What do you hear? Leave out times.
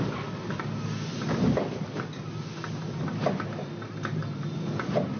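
Heard from inside the cabin of a 9 m Cheetah catamaran pounding through short, steep chop: a steady engine drone under repeated knocks and rattles as the hull slams into the waves.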